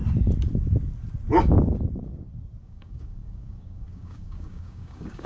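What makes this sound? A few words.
saddle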